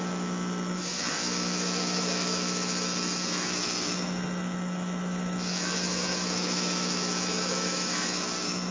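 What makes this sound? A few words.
electric hum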